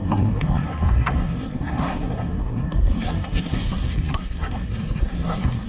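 Wind buffeting the microphone in a steady low rumble, with irregular small slaps and splashes of choppy water against a bass boat's hull.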